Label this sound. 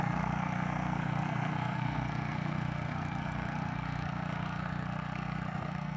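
small engine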